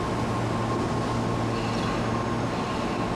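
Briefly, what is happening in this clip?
Tobu 30000 series electric train standing at the platform, its onboard equipment giving off a steady hum and whir.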